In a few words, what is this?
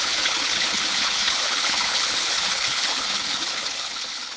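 water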